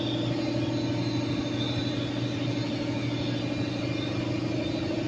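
Shop air compressor running steadily: an even, low hum that holds one pitch throughout.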